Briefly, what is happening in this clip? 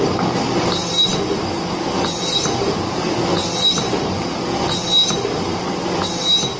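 Metal shaper taking a cut on a steel tool holder.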